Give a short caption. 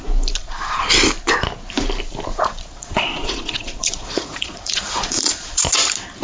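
Close-miked chewing and wet mouth sounds of someone eating soft food, egusi soup with fufu: irregular smacks, squelches and sharp clicks.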